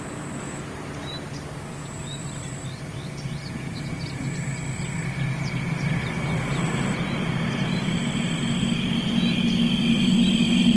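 Dusk riverside ambience: an insect's high, thin trill repeating about every two seconds, each lasting under a second, with scattered short bird chirps. A low drone swells and grows louder toward the end.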